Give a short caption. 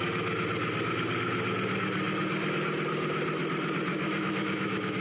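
Vintage motorcycle engines running.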